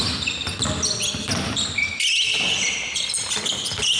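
A ball bouncing again and again on a hard indoor court, a thud every second or less, mixed with short high squeaks.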